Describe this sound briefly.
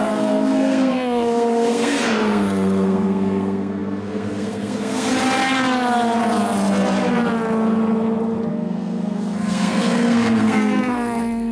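Race car engines running at full throttle as cars pass close by.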